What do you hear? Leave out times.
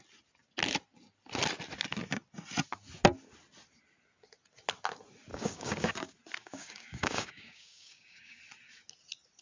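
Close handling of a plastic smartphone and its parts: irregular bursts of scraping and rustling with a few sharp clicks.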